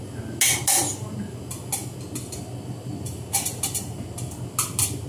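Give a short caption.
Sharp metallic clinks and knocks of a hand tool working on a steel electrical box, coming irregularly.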